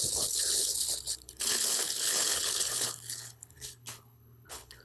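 Plastic bag crinkling and tearing as it is pulled off a soldering station's base unit, in two spells of about a second and a half, followed by a few light clicks and knocks of handling near the end.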